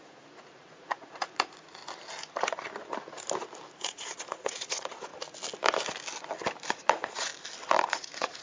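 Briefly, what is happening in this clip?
A small cardboard box being opened by hand: card flaps and a paper insert rustling, crinkling and scraping in many short, irregular bursts, with some tearing.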